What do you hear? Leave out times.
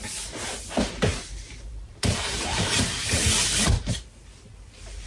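Storage boxes being handled on a shelf: a few knocks.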